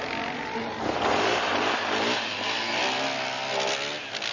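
Vehicle engine revving hard under load, its pitch climbing and falling, with a loud rushing noise from about a second in.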